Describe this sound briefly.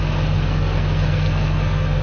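Old Lamborghini tractor's engine running steadily while driving a rear-mounted flail mower, its spinning hammers cutting through grass, brambles and branches. The sound grows slightly louder as the tractor reverses closer.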